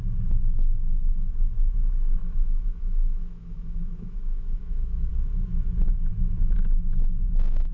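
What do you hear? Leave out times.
Car engine running with a deep, steady rumble as the car cruises slowly, picked up by a microphone on its hood, with occasional short bursts of noise over it.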